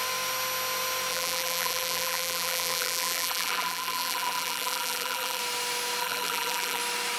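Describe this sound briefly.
Bench belt sander running steadily with a constant whine, grinding a metal pipe reducer fitting held against the belt.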